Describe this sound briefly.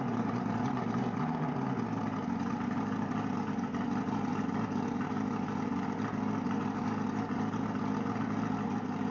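Evinrude 250 HP V8 two-stroke outboard motor running out of the water on a flushing hose.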